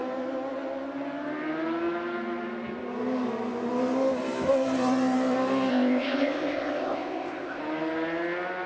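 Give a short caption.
Racing motorcycle engines at high revs, heard approaching.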